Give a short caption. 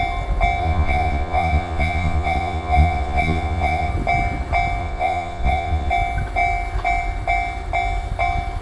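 Japanese railway level-crossing warning bell ringing in a fast, even, repeating beat, warning of an approaching train, over a low rumble.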